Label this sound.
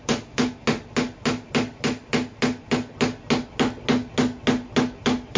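power hammer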